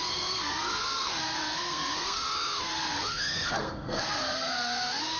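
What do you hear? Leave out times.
GEPRC Cinelog35 FPV drone's brushless motors and propellers whining, the pitch rising and falling constantly with the throttle.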